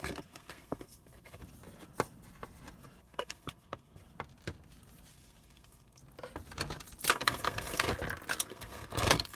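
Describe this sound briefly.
Phillips screwdriver clicking and scraping in the radiator drain plug as it is worked loose.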